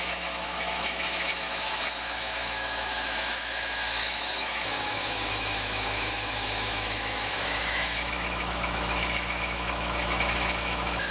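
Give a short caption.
A 6-inch bench grinder is switched on and runs with a steady motor hum while its wire wheel scours rust off a steel hatchet head, the sound shifting as the head is pressed and moved against the wheel.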